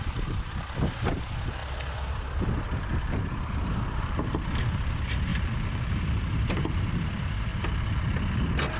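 Ram 1500's 3.0-litre EcoDiesel V6 idling, with a few clicks and knocks; a sharp click about eight seconds in as the hood goes up, after which the engine is heard louder and clearer.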